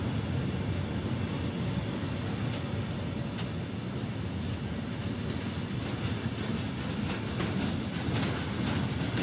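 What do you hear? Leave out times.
Freight train of flat wagons loaded with rails rolling past, a steady rumble of steel wheels on track.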